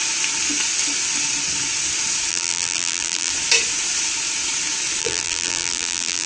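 Beef keema sizzling steadily in freshly added hot cooking oil in a pot, with one sharp click a little past halfway.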